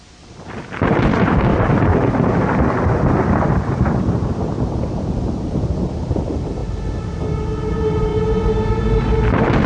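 Two thunderclaps. The first breaks suddenly about half a second in and rolls away over several seconds; the second cracks near the end. A held low drone note comes in underneath shortly before the second clap.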